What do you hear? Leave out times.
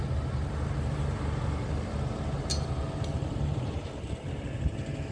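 Diesel engine of a Hyundai 300-class excavator running steadily under load as it swings its long-reach clamshell grab bucket.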